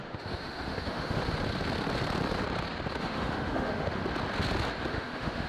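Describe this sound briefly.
MZ ETZ 301's single-cylinder two-stroke engine running as the motorcycle is ridden along the road, mixed with wind rush on the camera microphone.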